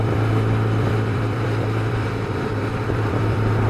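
Motorcycle engine running at a steady cruising speed, a constant low hum with wind and road noise, heard from the rider's seat.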